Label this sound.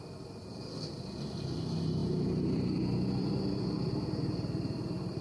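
rumble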